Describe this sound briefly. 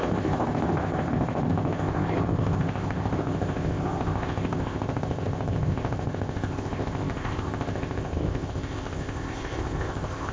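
Small two-blade Robinson helicopter coming in to land, rotor and engine running with a steady low hum.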